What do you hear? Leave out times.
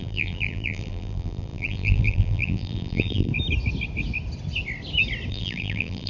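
Songbirds chirping and singing: repeated rapid trilled phrases and short rising whistled notes, one after another, over a low background noise.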